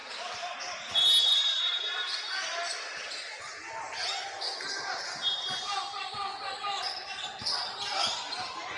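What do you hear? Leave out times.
Basketball play on a hardwood gym floor: the ball bouncing, sneakers squeaking in short high squeals several times, and voices of players and spectators calling out, all echoing in a large hall.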